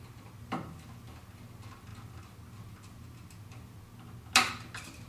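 Screwdriver tightening a terminal screw on an electrical outlet: faint small ticks and clicks as the screw turns, with a sharper click about half a second in and a louder one near the end.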